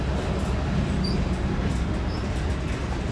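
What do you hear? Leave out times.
A train rolling past, its wheels clicking over rail joints above a steady low rumble.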